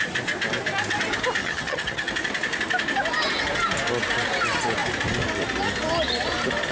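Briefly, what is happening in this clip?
Miniature steam locomotive LNER 458 pulling away.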